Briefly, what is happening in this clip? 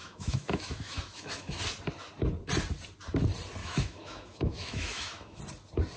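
Hands kneading soft, sticky bread dough on a flour-dusted wooden chopping board: repeated squishing, pushing and slapping strokes at an irregular pace.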